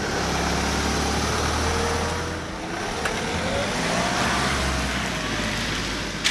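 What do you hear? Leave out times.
A large panel van's engine started with the key and running.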